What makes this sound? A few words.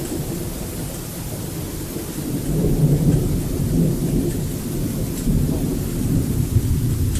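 thunder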